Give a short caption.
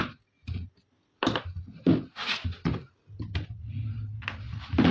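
Metal clicks, knocks and scrapes of pliers and locking pliers working on a rusty AK-47 receiver and its small steel parts.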